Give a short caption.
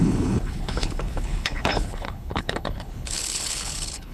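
Metal hand coffee grinder and a glass bottle of coffee beans handled on a wooden table: a run of clicks and clinks.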